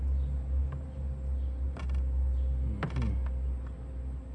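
A few light taps and clicks as smoked rib pieces are handled and set down on a wooden cutting board, over a steady low hum.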